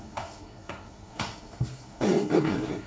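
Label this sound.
bat and ball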